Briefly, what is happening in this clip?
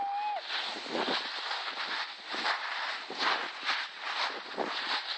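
Skis scraping and hissing over packed, cut-up snow with wind rushing on the phone's microphone, in uneven surges as the skier turns.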